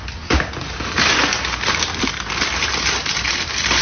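A Strawberry Krispies cereal box being opened: a sharp click about half a second in as the cardboard top comes free, then the plastic liner bag crinkling as it is pulled open.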